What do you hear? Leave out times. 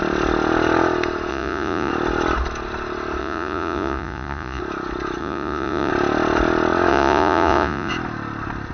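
A 125cc single-cylinder pit bike engine being ridden along a rough dirt trail.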